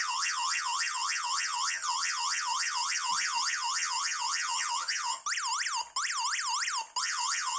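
Built-in siren of a Digoo HAMB PG-107 alarm panel sounding its SOS panic alarm. It is a loud, fast warble that sweeps down and up in pitch about four times a second, drops out briefly a few times in its second half, and cuts off suddenly at the end.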